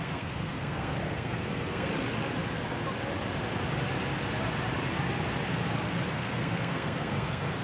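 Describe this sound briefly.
Steady city street ambience, mostly the even noise of road traffic.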